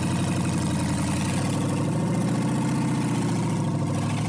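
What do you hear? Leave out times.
Off-road rock-crawling buggy's engine running steadily at low speed as it crawls over logs on a steep slope.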